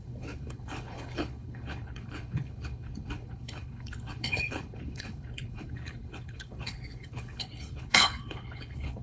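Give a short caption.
Close-up eating sounds of lobster and salmon: chewing and small mouth sounds, with forks clicking and scraping on a plate.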